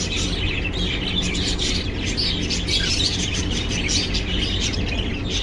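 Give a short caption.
A flock of cockatiels chirping and chattering without pause, many short high calls overlapping, with an occasional louder squawk.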